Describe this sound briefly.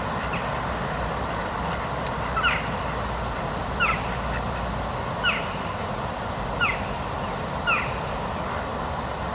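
Waterside outdoor ambience.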